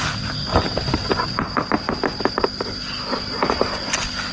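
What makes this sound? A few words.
dough kneading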